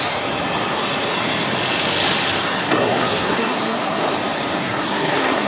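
Steady engine roar, a mechanical hum with hiss over it, with one sharp click about two and a half seconds in.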